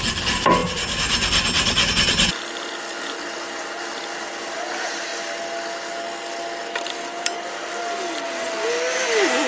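Hand wire brush scrubbing rust and corrosion off a cast-iron rear wheel hub in quick back-and-forth strokes, with one sharp knock under a second in. The scraping is louder for the first two and a half seconds, then fainter.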